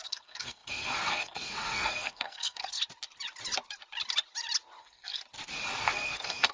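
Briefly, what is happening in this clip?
Cordless drill with a Forstner bit boring through a particle-board seat into the wood beneath, in several short runs with a steady motor whine. Clicks and knocks of handling fall between the runs.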